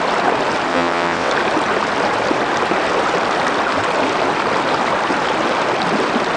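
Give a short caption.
Shallow rocky river running over and around boulders: a faint, steady rush of water.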